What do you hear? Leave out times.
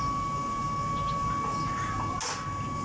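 Stick welding on a steel gate frame with a small inverter welder.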